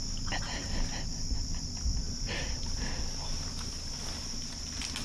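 Insects buzzing steadily at one high, even pitch, with soft scattered rustles in the undergrowth.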